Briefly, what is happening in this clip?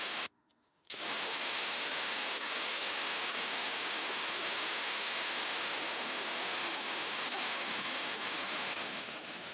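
Angle grinder grinding the head of a stainless steel bolt clamped in a vise: a loud, steady hiss of the disc on the metal in several long stretches broken by short gaps. Before two of the gaps the motor's pitch falls as it winds down.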